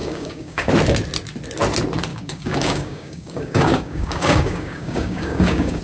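Footsteps on a debris-strewn floor: irregular scuffs and crunches, about one or two a second.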